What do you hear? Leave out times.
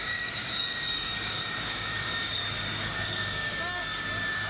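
Gloster Meteor's Rolls-Royce Derwent turbojets running on the ground, a steady roar with a high whine.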